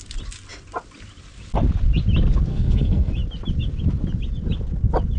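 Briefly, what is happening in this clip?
Chickens clucking, with many quick high chirps.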